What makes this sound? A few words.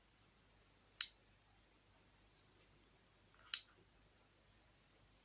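phone touchscreen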